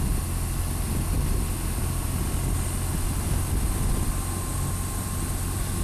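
Motorcycle cruising at a steady road speed: a constant low rumble of engine and road noise, unchanging throughout.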